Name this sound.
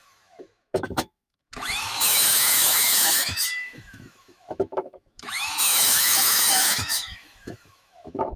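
miter saw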